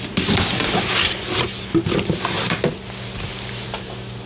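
Cardboard mailer box opened by hand: scraping and handling noise from the lid and flaps, with a few sharp knocks, for about three seconds, then quiet apart from a low steady hum.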